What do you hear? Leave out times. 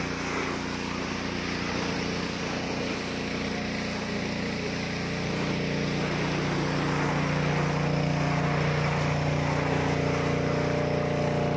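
Pressure washer running and spraying water with a steady hiss.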